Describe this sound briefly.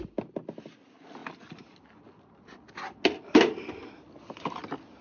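Irregular knocks, clanks and scraping from hand work with tools and materials.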